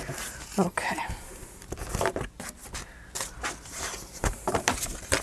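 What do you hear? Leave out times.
Sheets and scraps of paper rustling and crinkling as they are handled and moved about on a cutting mat, in an irregular run of rustles and light taps.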